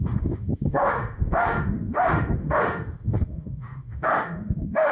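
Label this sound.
dog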